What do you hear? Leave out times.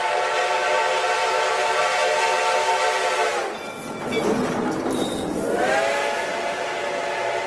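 Reading T-1 4-8-4 steam locomotive 2102 approaching, its rumble growing steadily louder.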